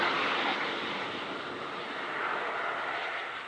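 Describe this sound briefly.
Rimac Nevera electric hypercar passing at speed and pulling away, heard as a rush of tyre and wind noise with no engine note.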